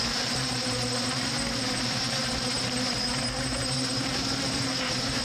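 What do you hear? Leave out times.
Steady drone of the aircraft's motors and propellers heard from on board, its pitch wavering slightly up and down.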